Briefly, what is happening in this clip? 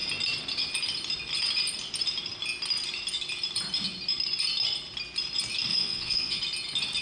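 Continuous high tinkling and jingling of chimes, dense and unbroken.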